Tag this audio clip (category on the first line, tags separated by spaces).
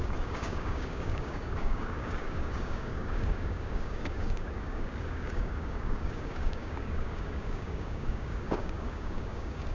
Soundscapes > Urban
2025 81000 Albi City Early Early-morning France FR-AV2 french hand-held handheld market Mono morning NT5 Occitanie Outdoor people Rode Saturday Single-mic-mono Tarn Tascam urbain walking walk-though walkthough Wind-cover WS8